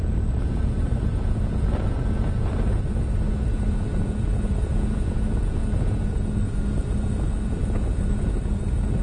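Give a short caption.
Twin electric motors and propellers of a MyTwinDream FPV plane whining in cruise, heard from on board over heavy wind rush.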